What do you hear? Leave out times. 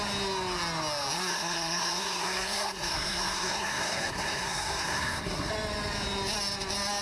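TM two-stroke racing kart engine at full throttle, heard onboard.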